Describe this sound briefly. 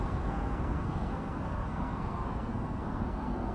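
Steady outdoor background noise, a low rumble with a hiss above it, at an even level throughout.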